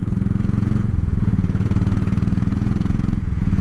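Royal Enfield single-cylinder motorcycle engine running under way in a steady thump, its note shifting slightly about a second in and again near the end. The bike is freshly serviced and running smooth, its earlier heavy vibration gone, as the rider says.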